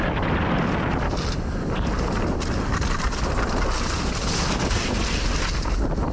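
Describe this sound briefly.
Steady wind rush on the microphone of a mountain bike descending a downhill trail at speed, over the low rumble of knobbly tyres rolling on wet dirt. The high hiss dips and swells as the bike slows and speeds up.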